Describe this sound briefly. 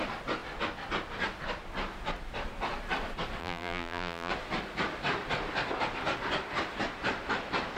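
Two GWR 4-6-0 steam locomotives, 6990 'Witherslack Hall' and 4079 'Pendennis Castle', double-heading a passenger train. Their rapid, rhythmic exhaust beats grow steadily louder as the train approaches.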